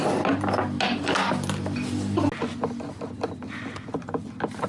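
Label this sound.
wood knocking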